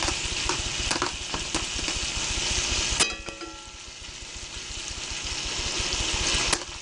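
Salmon pieces frying in oil in a pot over very low heat, a steady gentle sizzle, with a few sharp clicks against the pot. About a third of the way in comes one louder clank that rings briefly, after which the sizzle drops and slowly builds again.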